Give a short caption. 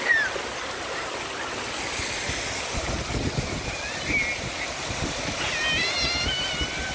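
Splash-pad fountain jets spraying and water splashing onto paving, a steady hiss. Children's high voices carry over it.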